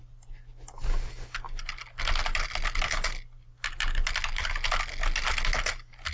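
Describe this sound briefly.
Typing on a computer keyboard.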